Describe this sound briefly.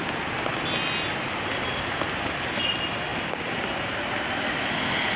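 Street traffic on a flooded road: motorbikes and other vehicles running through water.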